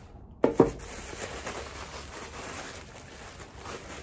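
Two sharp knocks just under a second in, then steady rustling and crinkling of packaging being handled as a pair of shoes is unwrapped.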